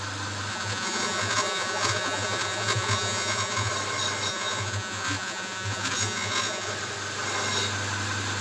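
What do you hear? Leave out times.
Electric belt grinder running with a steady motor hum while a forged steel spearhead is ground against its abrasive belt.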